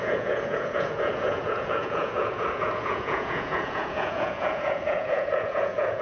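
Model steam locomotive and its string of cars running past on the track, a steady mechanical running noise from the motor and wheels on the rails.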